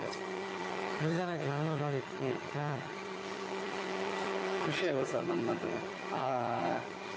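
Men's voices talking in short phrases over a steady electric motor hum that runs without a break.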